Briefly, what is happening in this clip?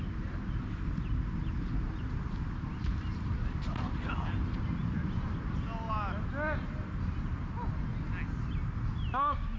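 Distant shouts and calls of players sparring on open ground, over a low steady rumble, with a few sharp knocks.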